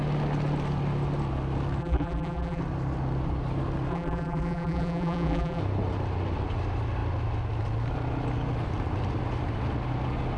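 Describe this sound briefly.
ATV engine idling.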